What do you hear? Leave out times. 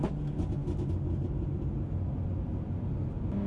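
Straight-piped BMW M52B25 straight-six of an E36 323i, heard from inside the caged cabin on the move.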